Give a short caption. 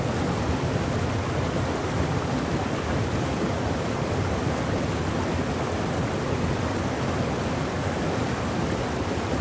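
Mountain stream pouring over boulders in small cascades: a steady, even rush of water.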